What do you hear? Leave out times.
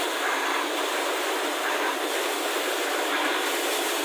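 Borewell drilling rig running, with compressed air blasting muddy water and rock cuttings out of the borehole around the drill pipe: a steady hissing rush that slowly grows louder.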